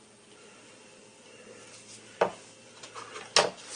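Small tools being handled at a fly-tying bench: two short, sharp clicks about a second apart, the second a little louder, with a few faint ticks around them.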